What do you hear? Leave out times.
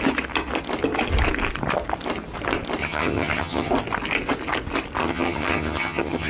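Close-miked crunchy chewing of a red crumb-coated fried snack: dense, rapid crunches.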